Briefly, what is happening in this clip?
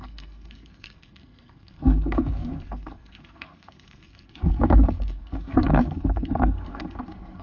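Irregular bursts of rushing water and knocks picked up underwater, some starting suddenly, with quiet gaps between them, as a spearfisher works a speargun and a speared gilthead sea bream among the rocks.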